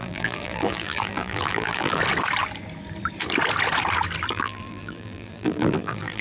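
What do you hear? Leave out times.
Vegetables being washed by hand in a basin of water: leafy greens, a luffa and a pumpkin slice swished and lifted, the water splashing and sloshing in several bursts with quieter dripping between.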